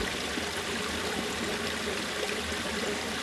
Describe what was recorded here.
Nach einem starken Regen läuft das Wasser vom Parkplatz am Bahnhof Porz in einen Gully. / After a heavy rain the water runs from the parking lot at the train station Porz in a gully.